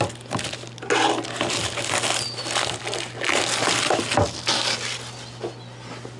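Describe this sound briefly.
A sealed cardboard box of trading cards is torn open and its foil card packs handled and ripped open: repeated irregular tearing, crinkling and rustling of foil wrappers and cardboard.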